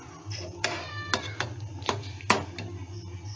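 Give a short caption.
Spatula repeatedly knocking and scraping against a metal kadai while chicken curry is stirred, about ten sharp clacks, some briefly ringing, over a steady low hum.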